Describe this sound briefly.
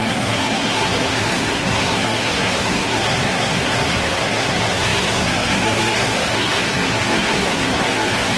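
Electric peanut shelling machine running steadily: a constant motor hum with a dense, busy rattling noise over it.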